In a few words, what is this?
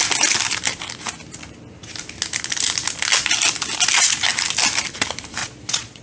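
card pack wrapper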